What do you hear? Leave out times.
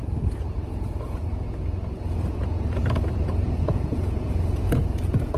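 Hard plastic clicking and knocking as a cabin air filter cover piece is handled and pushed into its slot in the truck's dash.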